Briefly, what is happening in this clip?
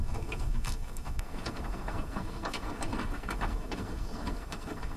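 Irregular small metallic clicks and taps of a ground cable terminal and its bolt being handled and threaded by hand on a truck's body ground point, over a steady low rumble.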